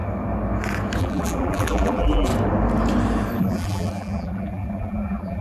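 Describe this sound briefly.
Handling noise as small objects are picked up and moved on a tabletop.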